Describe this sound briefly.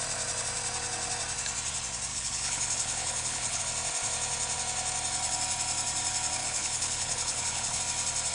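Small benchtop metal lathe running steadily, turning a welded steel .22 rifle receiver.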